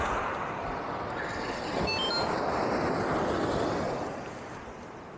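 Surf on a beach: a wave swells in about one and a half seconds in and washes out again, fading toward the end. A few brief high chirps sound near the wave's peak.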